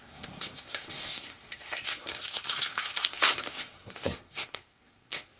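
Foil trading-card booster pack wrapper crinkling in irregular crackles as it is handled and torn open.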